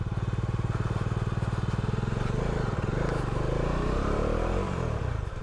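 Bajaj Dominar 400's single-cylinder engine running, its revs rising and falling about halfway through.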